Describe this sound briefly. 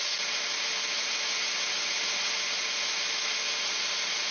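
Belt grinder running steadily at low speed, its abrasive belt grinding down a knife's solid polymer handle slowly enough to remove plastic without melting it.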